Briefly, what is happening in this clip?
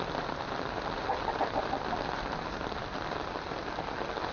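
Heavy rain falling steadily on a wet paved lane.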